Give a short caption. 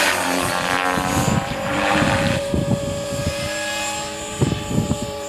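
Align T-Rex 500 electric RC helicopter flying overhead.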